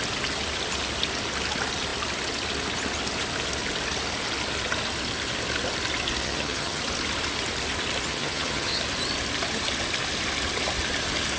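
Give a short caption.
Steady splashing of a small garden-pond waterfall.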